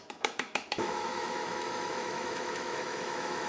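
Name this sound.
stand mixer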